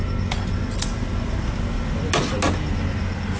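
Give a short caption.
Metal tongs and kitchen scissors clacking against a stainless steel serving tray: several sharp clicks.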